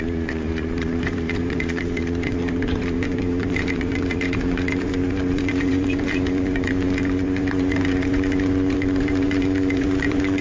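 Honda CBX 750 inline-four engine running at a steady cruising speed, its pitch held even, with scattered light ticks from the rain. The engine gradually gets a little louder.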